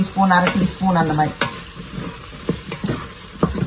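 A wooden spoon stirring vegetables as they fry in the steel inner pot of an electric pressure cooker, with a low sizzle and a few sharp clicks of the spoon against the pot.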